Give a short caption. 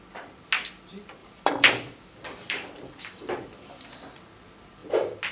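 Billiard balls clicking against each other and the table cushions during a keglebillard shot.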